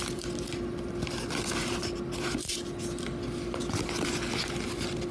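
Yellow padded mailer envelope being torn open and handled: paper tearing and rustling with a few short sharp crackles, the sharpest about two and a half seconds in.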